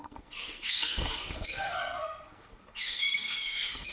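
Peach-faced lovebirds squawking harshly in a nest box. There are a few calls and a soft knock about a second in, then a rapid run of rasping squawks in the last second or so.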